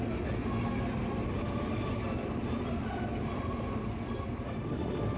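Inboard engine of a classic wooden runabout idling steadily as the boat eases away from the dock; a bystander says it doesn't sound good.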